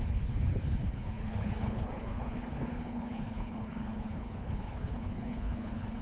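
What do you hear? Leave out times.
Riding noise from a bicycle on a canal towpath: a steady low rumble with wind on the microphone.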